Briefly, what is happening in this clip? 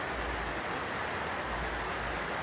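Steady background hiss with irregular low rumbles underneath and no distinct event.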